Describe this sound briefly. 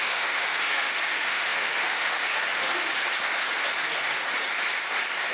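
Audience applauding.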